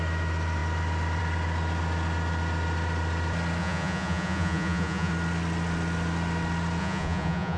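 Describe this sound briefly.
Oliver 1650 tractor's six-cylinder engine running steadily on a short test run, sounding smooth; the engine is suspected of getting coolant into its oil.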